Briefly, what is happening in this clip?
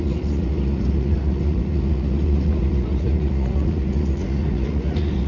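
Airbus A320 cabin noise while taxiing after landing: the engines' steady low rumble with a constant hum.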